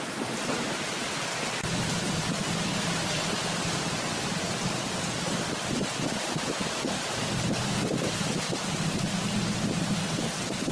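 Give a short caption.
Heavy rain pouring down on wet pavement, a steady hiss of rain on the surface. A few sharp, loud knocks break through it.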